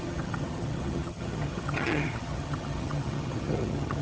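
A low steady hum with a few faint ticks and one brief rustle about two seconds in.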